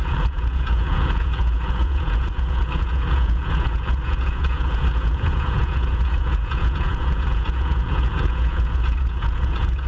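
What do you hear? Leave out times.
Steady, loud low rumble of wind buffeting a bicycle-mounted GoPro Hero 3 Black's microphone while riding, mixed with the sound of nearby car traffic.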